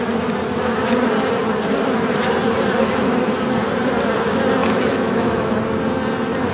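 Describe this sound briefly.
Many bees buzzing together in a beehive: a steady, dense hum that holds without a break.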